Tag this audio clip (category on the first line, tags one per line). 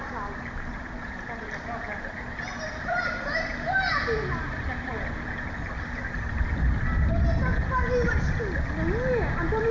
Soundscapes > Nature
weather-data
field-recording
modified-soundscape
Dendrophone
nature
data-to-sound
natural-soundscape
raspberry-pi
alice-holt-forest
artistic-intervention
soundscape
phenological-recording
sound-installation